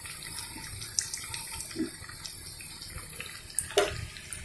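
Egg pakoras sizzling faintly in hot frying oil, a steady hiss with a few light clicks and a sharper tap about four seconds in.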